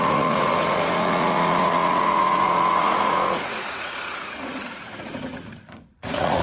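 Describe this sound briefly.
Corded jigsaw with a fairly fine-tooth blade cutting 8 mm multiwall polycarbonate sheet along its flutes, the motor running steadily under load.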